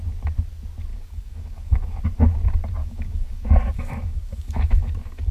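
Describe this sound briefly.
Low rumble of wind and handling noise on a handheld camera's microphone, with scattered knocks from footsteps on rocky ground as it is carried along.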